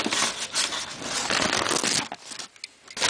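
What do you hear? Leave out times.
Packing bags being handled and opened, crinkling and rustling in two long bouts with a short pause between them.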